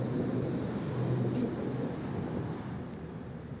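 Street traffic: a motor vehicle's engine running close by with a steady low hum, easing off slightly near the end.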